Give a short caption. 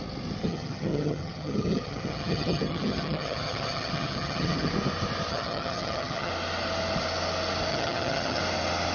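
Massey Ferguson tractor's diesel engine running steadily.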